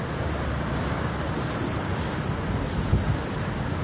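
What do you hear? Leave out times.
River water rushing out under a dam's tainter gates, a steady noise with wind buffeting the microphone and a low rumble underneath.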